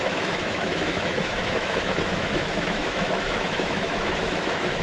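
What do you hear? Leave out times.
Small cascade of water spilling from under a boulder into a pool, a steady splashing rush.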